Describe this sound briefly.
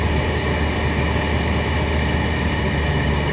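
Steady drone of a light aircraft's piston engine and propeller, heard inside the cabin of a high-wing single-engine plane in flight.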